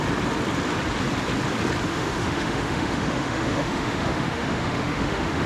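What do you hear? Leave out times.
Steady rush of river water spilling through a gap between rocks at close range, an even hiss and roar with no breaks.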